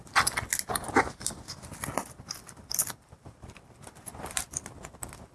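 Open fire of dry twigs and sticks crackling, with irregular sharp pops and snaps, the loudest about a second in, near two seconds and again past four seconds.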